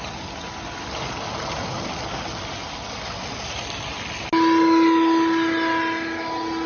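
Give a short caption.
A vacuum's motor running with a steady whine, drawing the air out from behind a new above-ground pool liner to pull it tight and take out the wrinkles.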